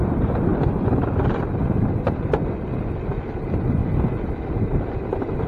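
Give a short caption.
Wind buffeting the microphone over the low rumble of a DIY electric railcart's wheels rolling along railroad track.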